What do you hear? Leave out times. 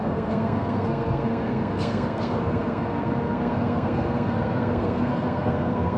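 Inside an ER9T electric multiple unit running at speed: a steady rumble of wheels on rail with a faint whine through it and a couple of brief clicks.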